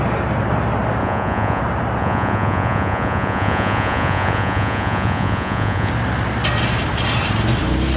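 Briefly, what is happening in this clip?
Steady rumble of vehicle traffic with a constant low drone, running without a break.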